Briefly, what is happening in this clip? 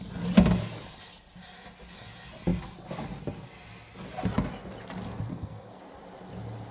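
Water sloshing and splashing in a plastic tub as a potter's wheel splash pan and tools are scrubbed with a sponge, over a steady sound of running water.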